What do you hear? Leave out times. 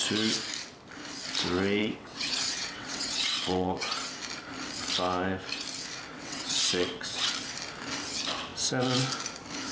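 Steel knife edge being stroked back and forth across an oilstone, a run of repeated swishing, rasping strokes.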